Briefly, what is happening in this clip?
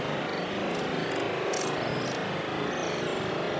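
Steady rushing of falling water, an even hiss without rhythm, with faint short high chirps now and then.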